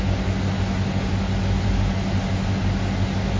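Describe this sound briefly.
Steady low hum with a constant hiss behind it.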